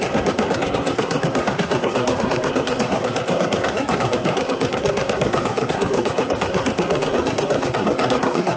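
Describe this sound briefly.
Brother Innov-is F480 embroidery machine stitching a light-density design, the needle running in a fast, steady rhythm.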